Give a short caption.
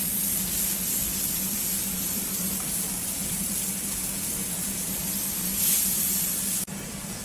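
Cut long beans being stir-fried in a wok: sauce is poured in from a ladle and the beans are stirred through it over a steady low hum from the stove.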